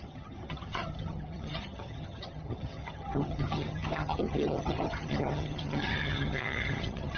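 Goats moving about and jostling on straw bedding: scattered light hoof knocks, clicks and rustling, fairly faint.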